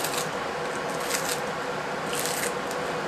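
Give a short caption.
Kitchen shears snipping through green onion stalks.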